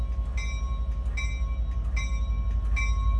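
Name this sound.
train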